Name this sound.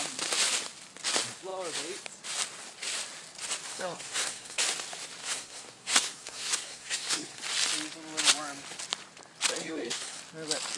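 footsteps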